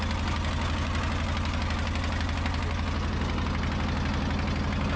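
Wooden boat's engine running steadily under way, a loud, even, rapid beat.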